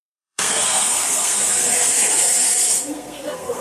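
Steam hissing out of a 500-litre steel pressure cooking vessel, starting about half a second in, loud until about three seconds, then dropping to a softer hiss.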